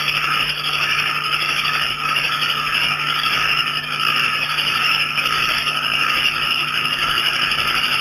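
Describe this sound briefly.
A dense night chorus of small frogs and crickets calling continuously, many trills overlapping into one steady, high-pitched din.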